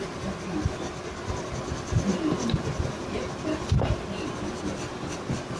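Coloured pencil scratching faintly on drawing paper in short shading strokes, with one louder stroke about four seconds in.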